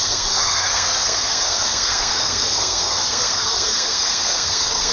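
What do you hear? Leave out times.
A steady, even outdoor hiss, strongest high up and unchanging throughout, with faint, low murmured speech over it.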